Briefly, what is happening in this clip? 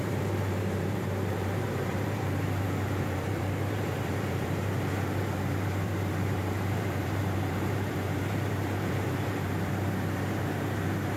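The GE H80 free-turbine turboprop of a DHC-3 Otter floatplane running, heard inside the cockpit.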